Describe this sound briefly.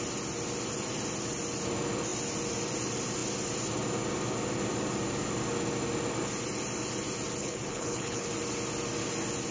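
Compressed-air siphon-feed spray gun hissing as it sprays paint, over a steady motor hum; the hiss thins out briefly a few times as the spraying pauses.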